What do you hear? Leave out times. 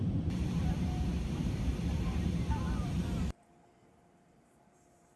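Jet airliner cabin noise in flight.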